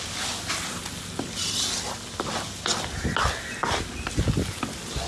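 Wooden spatula stirring a thick meat curry in a large steel wok: scraping, with a few sharp clicks against the pan about two and a half seconds in and softer knocks after.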